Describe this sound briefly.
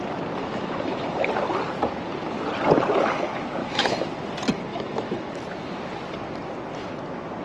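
Wind buffeting the microphone over water lapping and sloshing against a plastic kayak hull, in a few stronger gusts, with a few light knocks and clicks.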